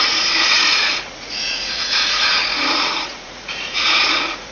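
A 1/8 inch parting tool cutting into spinning beefwood on a wood lathe, undercutting to part the piece off: a hissing scrape in three cuts of one to two seconds each with short pauses between, over the low hum of the running lathe.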